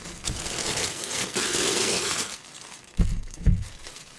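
Clear plastic bag crinkling loudly as a full-size football helmet is pulled out of it, then two short thumps a little after three seconds in as the helmet is set down on the table.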